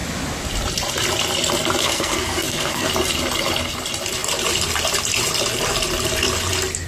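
Water pouring into a container, starting just under a second in and stopping shortly before the end, over a steady background hiss.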